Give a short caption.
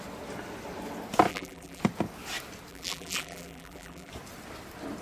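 Knocks and clicks of a scooter's lead-acid battery being handled and pushed back into its plastic compartment.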